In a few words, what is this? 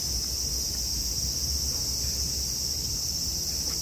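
cicada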